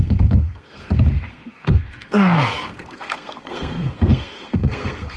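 Fast river water rushing and slapping against a plastic kayak hull, with several dull low knocks from the hull. A short falling vocal exclamation breaks in about two seconds in.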